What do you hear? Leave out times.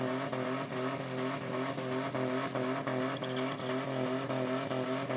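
Compact Ford Ranger pickup doing a burnout.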